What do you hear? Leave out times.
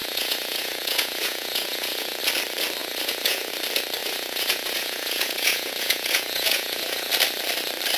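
Lego Technic biped robot walking: its Power Functions motor whirring through plastic gears, with a fast, irregular clatter of plastic clicks.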